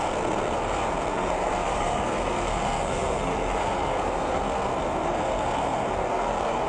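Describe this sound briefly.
Steady loud rushing noise of a steam-hauled passenger train running through the station and drawing away.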